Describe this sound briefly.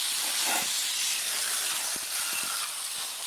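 Garden hose spray nozzle spraying water to rinse out an air-conditioner condensing unit, with no coil cleaner used.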